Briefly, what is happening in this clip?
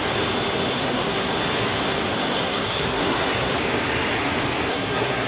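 Jet aircraft turbine noise running steadily: a loud, even rush with a thin high whine.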